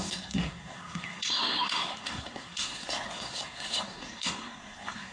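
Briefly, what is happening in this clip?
Close-miked eating sounds: irregular wet lip smacks, chewing and finger-licking as fingertips wipe the last food off a ceramic plate.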